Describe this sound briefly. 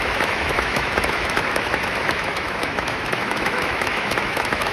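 Audience applauding steadily, many hands clapping at once in a dense, unbroken patter.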